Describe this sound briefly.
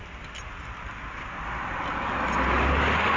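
A vehicle passing on the road.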